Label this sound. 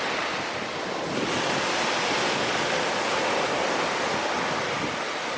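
sea waves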